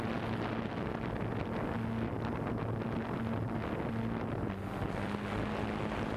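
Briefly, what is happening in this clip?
Drone propellers humming steadily, with wind noise over the microphone; the pitch of the hum shifts slightly a few times.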